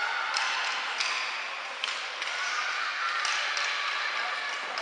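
Ice hockey rink during a children's game: steady scraping hiss of skates on the ice, with several sharp clacks of sticks and puck and faint voices in the background.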